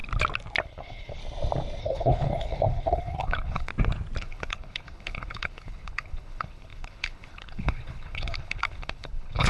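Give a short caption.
Muffled water sloshing and gurgling heard underwater, with many sharp knocks and clicks.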